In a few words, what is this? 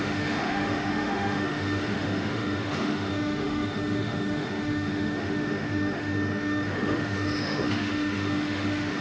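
stepper motor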